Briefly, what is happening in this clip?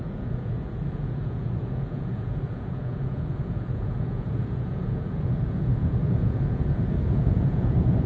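Conveyor tunnel car wash heard from inside the car's cabin: a steady, muffled rumble of Sonny's wash equipment as the hanging cloth curtains and brushes work over the car with water spray.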